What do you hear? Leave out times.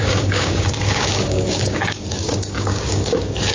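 A water-soaked bar of Medicare white soap being squeezed and crushed by plastic-gloved hands in a plastic basin: a dense, continuous run of wet crackles and squishes.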